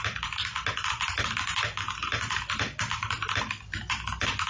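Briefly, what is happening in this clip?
Typing on a GK68X mechanical keyboard with lubed Gateron KS-3 Yellow linear switches on an aluminium plate in its stock case.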